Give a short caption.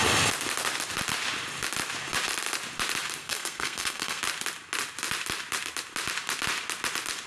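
TNT Large California Rocket Fountain firework going off.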